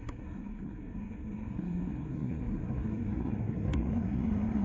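Diesel locomotive drawing nearer, its low engine note growing steadily louder, with two brief clicks.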